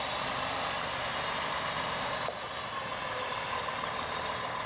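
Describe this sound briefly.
Freightliner Columbia semi tractor's Detroit Diesel Series 60 12.7-litre straight-six turbo diesel running as the truck drives away.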